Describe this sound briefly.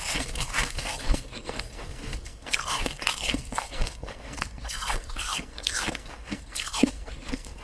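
Close-miked chewing and biting of powdery white freezer frost ice: a steady run of irregular, crisp crunches.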